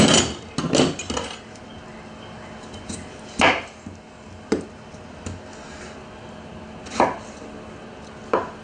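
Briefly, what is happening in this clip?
Knife cutting peeled raw potatoes on a wooden cutting board.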